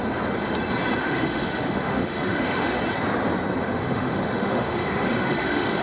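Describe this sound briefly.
Freight train flatcars loaded with wind turbine blades rolling past close by: a steady rumble of steel wheels on rail, with a thin, steady wheel squeal and a few sharp clicks.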